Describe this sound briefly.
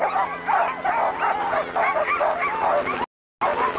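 A large chorus of harnessed sled dogs barking, yipping and howling over one another without a break, the clamour of teams straining to run while they wait to start.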